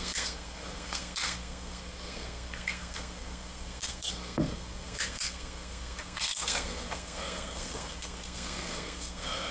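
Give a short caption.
Tin snips taking small cuts in a thin piece: an irregular string of sharp clicks and snips as the jaws close, some close together in pairs, over a faint steady hum.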